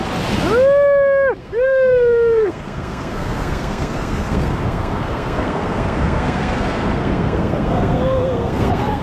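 Surf washing over a rock shelf, with wind buffeting the microphone. About half a second in, two long high calls, each just under a second and falling off at the end, sound over the water.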